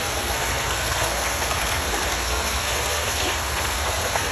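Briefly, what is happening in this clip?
Shallow brook running steadily, its water rippling over the streambed in an even, unbroken rush.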